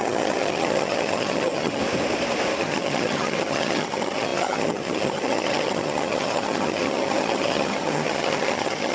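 Covered hopper wagons of a freight train rolling past close by, a loud, steady noise of steel wheels on the rails.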